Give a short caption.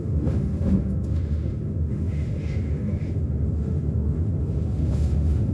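Steady low rumble of a car driving slowly on a paved road, heard inside the cabin: engine and tyre noise.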